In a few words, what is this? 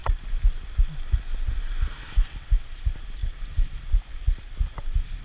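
bicycle riding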